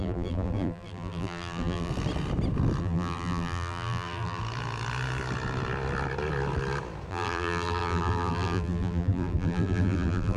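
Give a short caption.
A Honda CRF230 dirt bike's single-cylinder four-stroke engine pulls steadily under throttle.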